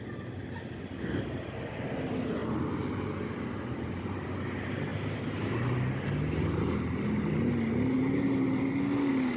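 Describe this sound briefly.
Diesel tractor-trailer hauling a shipping container pulling away and accelerating past, its engine note climbing and dropping several times as it shifts up through the gears, with a high whistle rising and falling along with the engine.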